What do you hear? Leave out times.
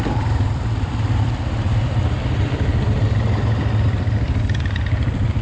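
ATV engine running steadily under way, a constant low drone.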